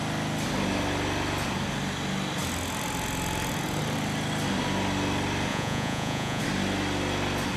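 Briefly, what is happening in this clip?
Steady mechanical running of a feed hopper's air-operated shaker (Thayer Scale Bridge Breaker) and its feed machinery.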